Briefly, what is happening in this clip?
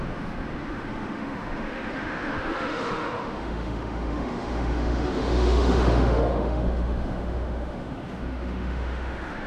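Road traffic going past one vehicle after another, about seven passes, each swelling up and fading away with a falling pitch.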